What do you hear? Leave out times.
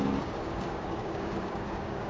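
A tractor engine running steadily, heard across cut-together clips.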